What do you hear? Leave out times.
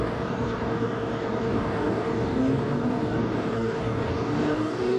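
Small river cruising boat's engine running steadily, a drone of several steady tones.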